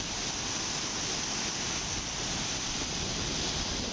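River water pouring over a dam's spillway gate and crashing into the churning tailwater below: a loud, steady rush.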